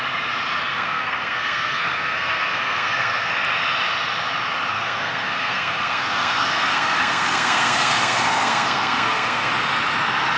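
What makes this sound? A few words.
jet airliner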